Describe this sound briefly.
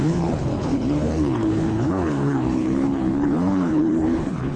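A 450 motocross bike's engine heard on board while racing flat out. Its pitch rises and falls again and again as the throttle is worked and the gears are run through.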